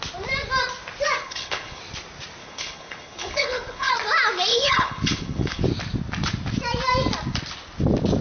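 A young child's excited wordless shouts and squeals in play, in two bursts. In the second half come heavy low thuds and rumble.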